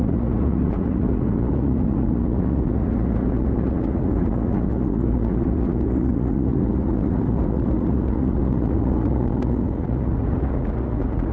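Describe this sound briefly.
Harley-Davidson Road King's V-twin engine running steadily at highway cruising speed, mixed with wind and road noise rushing past the bike.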